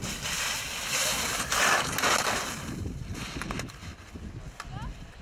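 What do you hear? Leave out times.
Ski edges scraping across packed snow in repeated hissing sweeps as slalom racers turn past the gates, with wind rumbling on the microphone. Voices speak at times.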